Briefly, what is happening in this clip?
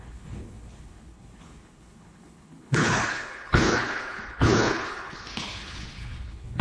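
Hammer blows on a French door unit being knocked out of its frame: a couple of lighter knocks.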